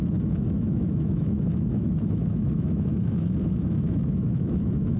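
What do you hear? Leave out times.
Boeing 737-800's CFM56-7B jet engines heard from inside the cabin over the wing during the takeoff roll.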